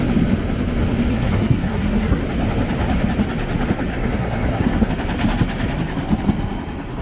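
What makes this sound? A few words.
steam locomotive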